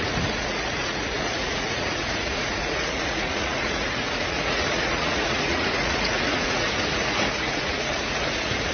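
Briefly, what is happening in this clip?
Heavy downpour over a flooded street: a steady, dense rush of rain and water.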